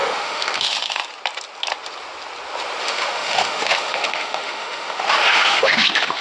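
Dry crackling and crunching as a small paper bag of powdery "cement" is tipped out and handled. The sound gets louder and busier in the last couple of seconds.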